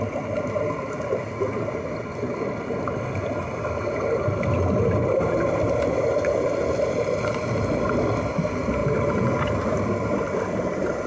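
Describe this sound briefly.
Underwater ambience picked up by the camera: a steady, muffled rush of water and bubbling from the air-fed dive helmets of underwater scooters.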